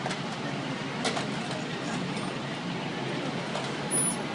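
Steady low rumble of idling heavy emergency vehicles with street noise around them. A single sharp knock comes about a second in, and a brief louder burst comes near the end.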